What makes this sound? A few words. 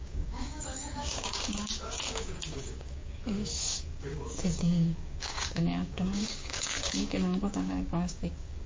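plastic sheet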